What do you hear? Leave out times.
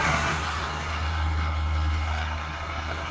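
Heavy-truck diesel engine, a Cummins ISM inline-six, running, its low note swelling and easing in level several times.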